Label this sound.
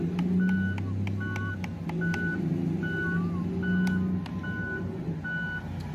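reversing alarm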